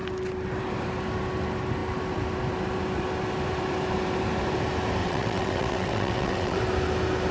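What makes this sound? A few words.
car engine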